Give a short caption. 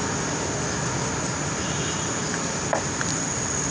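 Night insects, such as crickets, trilling steadily over a low background rumble.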